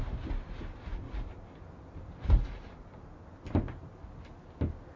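Large MDF sheet knocking and bumping as it is tilted upright under a ceiling lower than the sheet is tall, a handful of dull knocks with the loudest a little before the middle.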